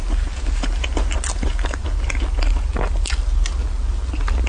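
Close-miked mouth sounds of eating a soft cream cake from a spoon: chewing with many small wet clicks and smacks, and the spoon scraping the paper box, over a steady low hum.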